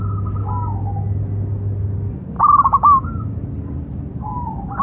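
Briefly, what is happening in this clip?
Zebra dove (perkutut) cooing.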